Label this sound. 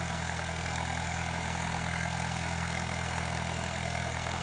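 tractor engine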